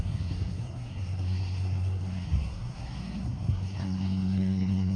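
A steady low hum that swells a little about four seconds in, with a faint high chirring above it.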